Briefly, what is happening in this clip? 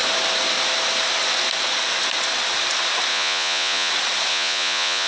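Heavy rain pouring down in a steady hiss.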